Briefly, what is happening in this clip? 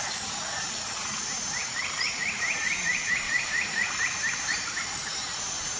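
Outdoor rural background with birds calling, several short rapid trills, over a steady high-pitched whine and a background hiss.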